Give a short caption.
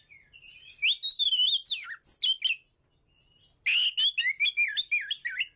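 Oriental magpie-robin singing.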